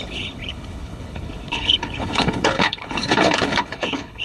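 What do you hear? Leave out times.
Ducklings peeping over and over in short high calls.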